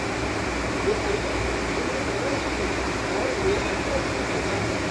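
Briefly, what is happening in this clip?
Steady background noise with a low rumble and faint, indistinct voices in the distance; the squeezing of the lemon makes no sound that stands out.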